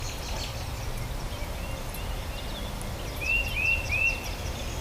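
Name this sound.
bird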